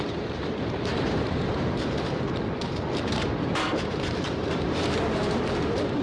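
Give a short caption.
Old war-film soundtrack.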